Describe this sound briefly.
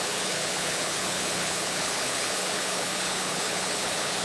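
Wood-Mizer LT40 portable band sawmill running steadily, its engine and moving band blade making a loud, even noise over a steady hum.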